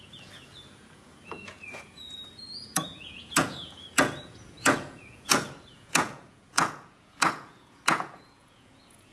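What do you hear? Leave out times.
Hammer blows on timber fittings: a few light knocks.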